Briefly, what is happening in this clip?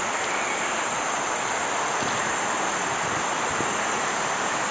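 Steady, high-pitched chorus of insects, unbroken and even throughout, with a few faint ticks.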